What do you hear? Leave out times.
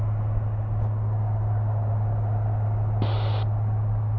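Steady drone of a Maule light aircraft's piston engine and propeller heard inside the cabin in cruise, a low hum holding one pitch.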